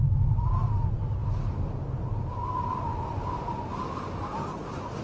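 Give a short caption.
A deep low boom dying away slowly.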